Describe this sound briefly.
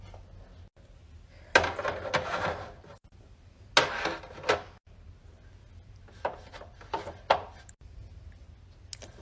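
Fidget toys being handled and set into the plastic trays of a rolling-cart organizer: irregular knocks, clatters and rubbing against the plastic.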